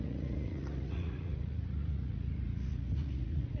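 Steady low mechanical drone, like an engine or motor running nearby, with a couple of faint knocks near the end.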